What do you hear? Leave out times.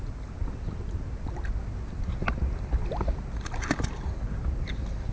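Water moving around a kayak, with a steady low rumble of wind on the microphone.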